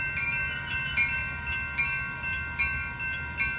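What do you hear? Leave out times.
Railroad grade-crossing warning bells ringing in a steady, evenly repeating chime.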